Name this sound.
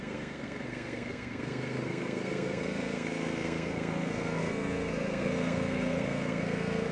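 garden tractor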